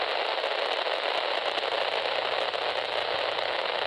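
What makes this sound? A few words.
radio static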